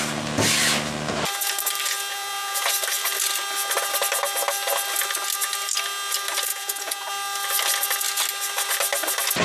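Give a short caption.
Sheets of paper and card being handled on a cutting mat: irregular rustling, sliding and scraping as they are folded, creased and smoothed by hand, with occasional light taps.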